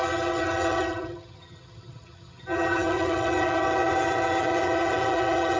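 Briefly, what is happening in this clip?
Multi-note air horn of a Kansas City Southern de México diesel freight locomotive sounding a series of long blasts.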